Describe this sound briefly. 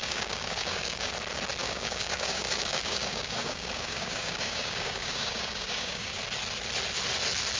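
Freight cars of a long mixed freight train rolling past at close range.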